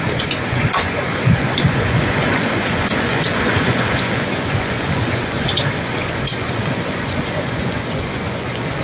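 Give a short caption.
Rainwater dripping from a roof eave: scattered drops tapping close by.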